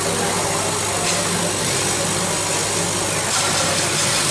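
Laser cutting machine running as its head cuts clear acrylic sheet: a steady mechanical hum with an even hiss.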